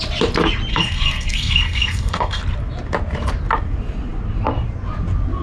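Scattered sharp clicks and taps, about ten of them, over a low steady rumble. A bird chirps briefly about a second in.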